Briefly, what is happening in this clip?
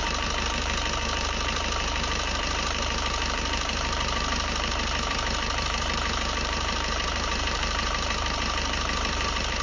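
Maruti Suzuki Baleno's 1.3-litre diesel engine idling steadily while a carbon-cleaning solution is fed into its intake from a syringe.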